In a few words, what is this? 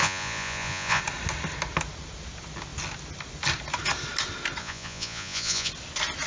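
plastic casing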